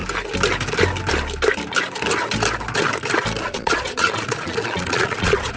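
A metal spoon stirring runny cornmeal pudding batter in an aluminium pot: wet sloshing and slapping of the batter with quick, irregular clicks of the spoon against the pot.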